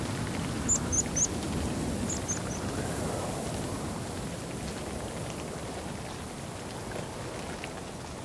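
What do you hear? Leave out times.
Steady wind noise with short, very high-pitched bird calls: one call.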